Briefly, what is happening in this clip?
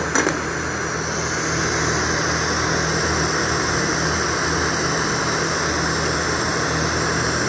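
Emerson PD6511WG portable CD radio: a low hum with a few faint ticks.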